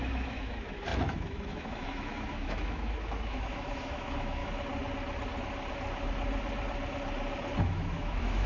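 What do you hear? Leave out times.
Caterpillar IT28B loader's diesel engine running.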